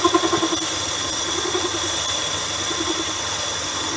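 Metal lathe running while a grooving tool cuts a groove into a spinning bar-stock eccentric. The cut gives a pulsing squeal, loudest in the first second and returning more faintly twice, over the lathe's steady running.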